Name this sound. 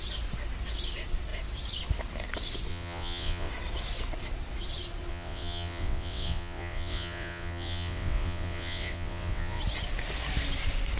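animal chirp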